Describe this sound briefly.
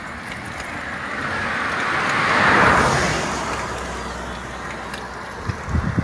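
A car passing along a wet highway.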